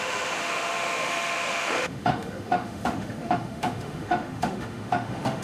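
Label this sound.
knife chopping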